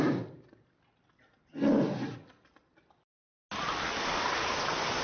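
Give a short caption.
A run of different animal sounds cut together.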